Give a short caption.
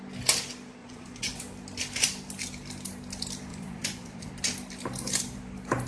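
Kitchen knife mincing garlic cloves on a wooden cutting board.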